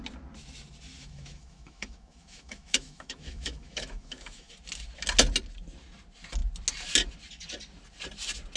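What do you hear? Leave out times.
Hands and metal parts rubbing, scraping and clicking while working around a small truck engine, in an irregular run of short sounds.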